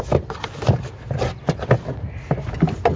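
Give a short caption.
Irregular plastic clicks and knocks as the intake hose and the plastic engine cover or air box of a VW Polo 6R are pulled loose and lifted off by hand.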